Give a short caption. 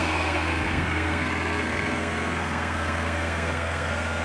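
Kubota L5018 tractor's diesel engine running steadily.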